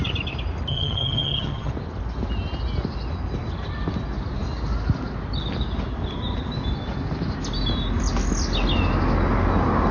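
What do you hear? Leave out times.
Outdoor street ambience.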